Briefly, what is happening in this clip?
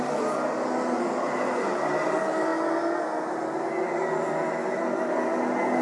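Several two-stroke racing kart engines running at high revs, their pitches wavering and overlapping.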